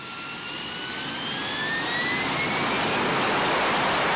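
Harrier jump jet's Pegasus turbofan spooling up: a whine that rises in pitch over a rushing noise, growing louder for about three seconds and then holding steady as the whine fades into the rush.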